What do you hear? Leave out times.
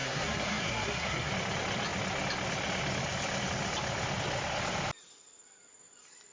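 Safari jeep engine running as the vehicle drives along a forest track, a steady low drone.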